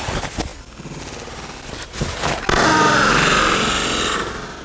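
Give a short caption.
Sounds of a self-defense takedown on foam mats: a few sharp slaps and scuffs of strikes and grabs.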